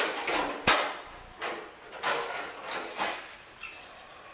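Plastic bins and crates knocking and rattling as they are handled and moved, in a series of separate knocks with the sharpest about a second in, growing fainter toward the end.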